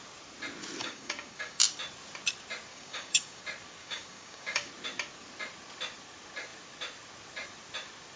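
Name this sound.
ticking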